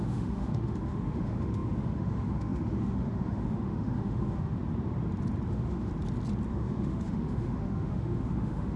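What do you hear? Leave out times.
Steady cabin noise of a Boeing 737-800 on approach: the rumble of its CFM56 engines and the airflow along the fuselage, heard from inside the cabin, with a faint steady tone over it.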